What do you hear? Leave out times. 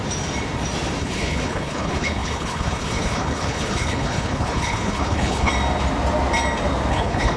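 Covered hopper cars of a loaded grain train rolling by with a steady rumble, their wheels clicking over rail joints at a regular beat.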